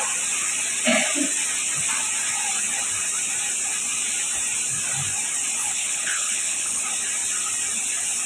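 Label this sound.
frying food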